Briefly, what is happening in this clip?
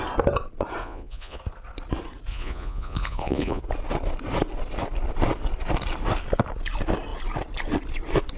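Close-miked crunching and chewing of shaved ice, eaten by the spoonful.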